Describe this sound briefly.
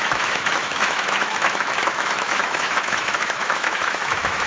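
A large crowd of performers and audience applauding.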